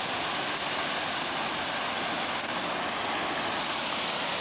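Steady rushing of a large waterfall, the Upper Falls of the Genesee River.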